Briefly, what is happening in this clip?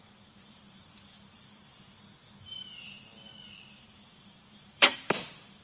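A traditional wooden bow shot.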